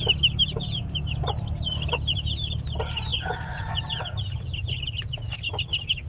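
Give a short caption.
A brooder full of one- to two-week-old native chicks peeping nonstop, many short high chirps overlapping, with scattered light clicks and a steady low hum underneath.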